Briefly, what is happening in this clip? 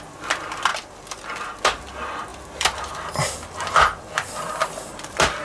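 Metal scraper pushed across the bottom of a stainless steel pan, scraping up a sheet of frozen ice cream base and rolling it into ice cream rolls. Irregular sharp clicks and taps of the blade on the pan.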